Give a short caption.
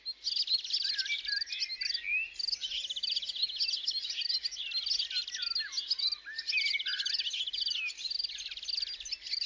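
Woodland ambience.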